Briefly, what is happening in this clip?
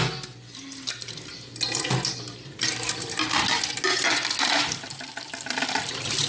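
Dishes being washed by hand at a sink: a tap running with low flow.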